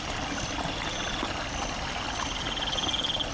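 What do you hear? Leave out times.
Steady babble of a small woodland stream.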